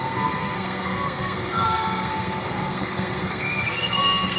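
KAI CC 206 diesel-electric locomotive hauling a passenger train away from a standstill: a steady low engine and wheel rumble, with thin high tones that step up in pitch about three and a half seconds in and hold.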